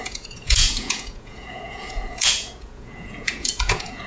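Plastic clicks and snaps from the joints and panels of a Transformers Masterpiece MP-44 Optimus Prime figure being worked by hand as its arm is folded in. Two sharper clicks come just under a second and about two and a half seconds in, with a few light ticks near the end.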